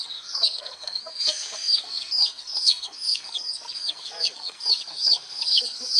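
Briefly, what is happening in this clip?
A flock of young chicks peeping without pause.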